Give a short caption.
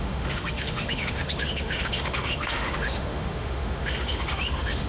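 Bulbuls calling.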